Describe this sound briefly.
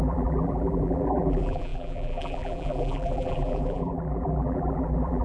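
Muffled underwater noise picked up by a submerged camera: a steady low rumble and gurgle of moving water.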